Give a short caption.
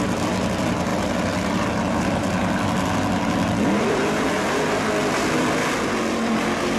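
Nostalgia funny car engines, supercharged V8s, running at a loud, steady idle.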